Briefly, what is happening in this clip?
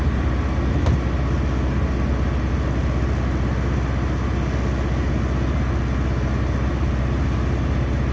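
Loud noise inside a moving bus: a steady engine and drivetrain drone mixed with road noise.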